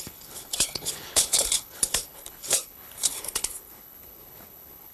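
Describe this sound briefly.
Curved metal armour lames clinking and clattering against each other and the workbench as they are handled and fitted together, in scattered sharp clicks and knocks.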